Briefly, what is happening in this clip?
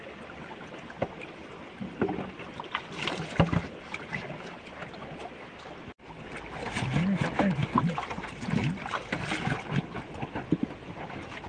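Steady rush of a shallow stream over stones.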